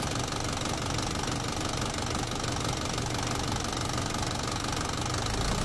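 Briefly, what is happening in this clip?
Toyota Dyna diesel engine idling with a knocking diesel clatter while its inline injection pump is being adjusted.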